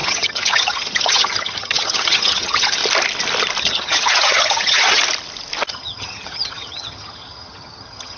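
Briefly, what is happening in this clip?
Hands rubbing and swishing chili peppers in water in a bamboo basket.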